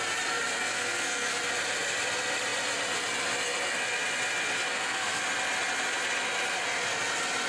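Truck engine held at steady high revs during a burnout, its rear tyres spinning on the pavement; a loud, unbroken drone whose pitch drifts slowly upward.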